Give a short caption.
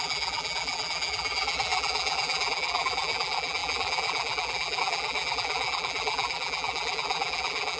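Märklin 16051 live-steam model engine running fast and steady, its exhaust steam chuffing rapidly and evenly through a brass chuff pot, over a constant hiss.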